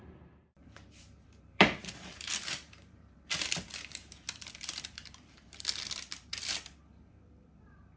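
Baking paper crinkling and rustling in three bursts. The first opens with a sharp knock about one and a half seconds in.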